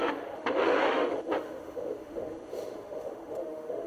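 Handheld fetal Doppler (Sonoline B) picking up an unborn baby's heartbeat through its speaker: a fast, regular pulsing within a steady hiss. A louder burst of noise with a few clicks fills the first second and a half.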